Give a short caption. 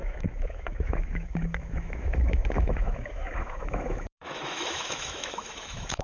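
Underwater sound of swimmers diving through a rocky passage: muffled water movement from their strokes, with many small knocks and clicks.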